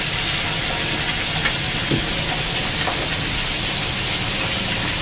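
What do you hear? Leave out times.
Chicken liver and gizzard adobo boiling hard in an aluminium pan: a steady bubbling hiss, with a few faint clicks.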